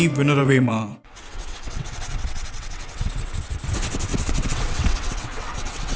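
A rough, scratchy rubbing noise that starts about a second in, runs for about five seconds, then cuts off.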